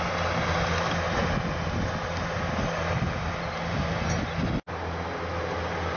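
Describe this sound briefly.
Heavy diesel engines of logging machines, a harvester and a log forwarder, running steadily with a deep engine hum.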